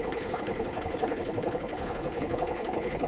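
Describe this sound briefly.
Small geared DC motor rattling rapidly back and forth, its gearbox reversing direction with each swing of a square-wave drive signal: a fast, even chatter.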